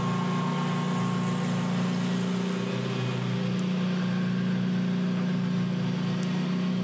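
Steady low mechanical hum of a running machine: one even drone with overtones that does not change.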